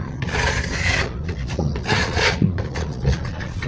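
Metal putty knife scraping over a concrete wall in several repeated strokes, spreading filler into the cracks.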